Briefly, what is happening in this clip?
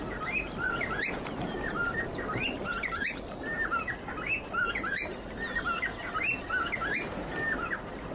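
Small pet parrots chirping.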